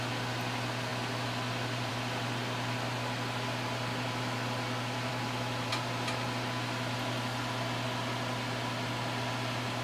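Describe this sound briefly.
Soldering fume-extractor fan running with a steady hum and hiss.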